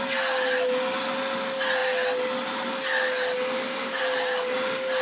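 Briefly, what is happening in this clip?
Vacuum cleaner running steadily, a constant whine over a rushing of air that wavers slightly in pitch, as its brush attachment is drawn through a dog's long fur. The airflow sound shifts a little with each stroke.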